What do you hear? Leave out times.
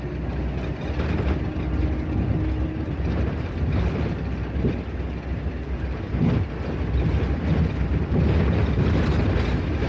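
Interior of a Scania Lahti 402 city bus on the move.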